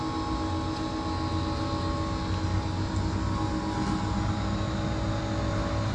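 A steady mechanical drone with several held tones that stays unchanged throughout, like a machine running.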